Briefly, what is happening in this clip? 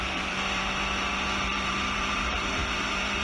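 Spec Racer Ford GEN3 race car's engine running hard at high revs, heard from the cockpit under wind and road noise, its pitch slowly rising and falling as the car pulls down the straights and through the corners.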